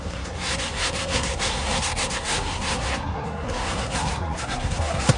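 A cleaning wipe rubbed briskly back and forth over the back of a leather car seat, in rapid scrubbing strokes that come in runs.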